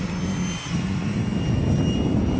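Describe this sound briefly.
Radio-controlled model jets flying past overhead.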